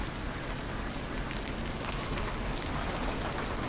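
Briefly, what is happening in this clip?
Cold, hard rain falling steadily, a dense hiss full of sharp individual drop hits.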